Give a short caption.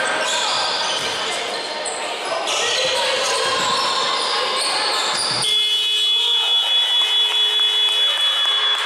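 Indoor basketball game: voices calling out and a basketball bouncing on a hardwood court, echoing in a large sports hall.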